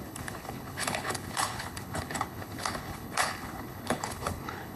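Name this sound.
laptop keyboard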